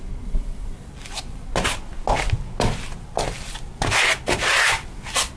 FOOTSTEP SNEAKERS TILES
I recorded my footsteps with Zoom H64n